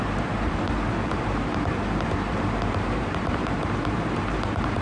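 Stylus tapping and scratching faintly and irregularly on a tablet screen while handwriting, over a steady low hum.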